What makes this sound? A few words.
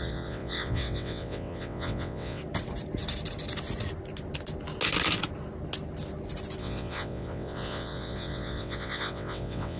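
marker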